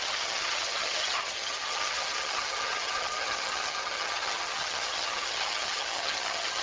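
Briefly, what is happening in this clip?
Open fire hydrant gushing at full flow: a steady rushing spray of water hitting the street.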